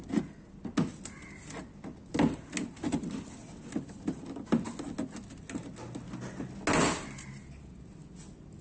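Plastic clicks and knocks as a hand pulls and presses at a car's plastic wheel-arch liner to free its push clip. The knocks are scattered and irregular, and a single sharp knock about six and a half seconds in is the loudest.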